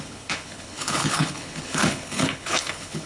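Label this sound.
camera handling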